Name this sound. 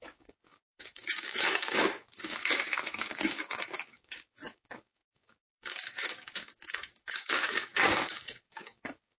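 card pack wrapper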